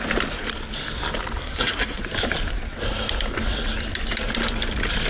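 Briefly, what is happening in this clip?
A mountain bike ridden over dirt singletrack: tyres rolling.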